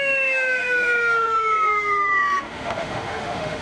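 Siren of a motorcade escort vehicle sounding one long wail that falls slowly in pitch and cuts off suddenly about two and a half seconds in. Voices follow.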